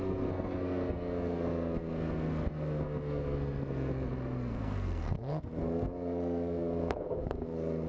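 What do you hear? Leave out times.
BMW E90 328i's straight-six heard at the tailpipes of its custom sport exhaust while driving: revs winding down steadily off throttle, with quick dips and jumps in pitch at gear changes several times.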